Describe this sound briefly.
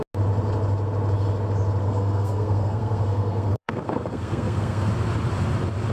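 Engine drone of the high-speed catamaran ferry Ocean Arrow heard inside the cabin: a steady low hum with a higher tone above it, broken by abrupt cuts.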